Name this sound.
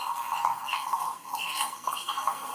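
water pouring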